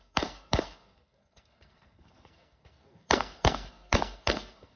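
Pistol shots from a practical-shooting competitor. Two quick shots come first, then after a pause of about two and a half seconds four more, each about a third to half a second apart.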